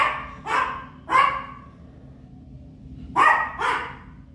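Papillon barking: three sharp, high yaps in quick succession, a pause of about two seconds, then two more.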